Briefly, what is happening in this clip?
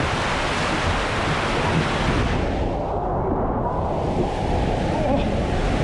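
Water rushing along a tube water slide under an inflatable family raft, a steady loud rushing noise.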